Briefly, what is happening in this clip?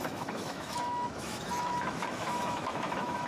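Caterpillar D6M LGP crawler dozer working: its diesel engine running with the steel tracks clanking and rattling.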